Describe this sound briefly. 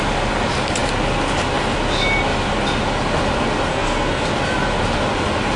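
Bus diesel engine and gearbox running steadily under way, heard from inside the bus near the transmission, with a few light clicks and rattles.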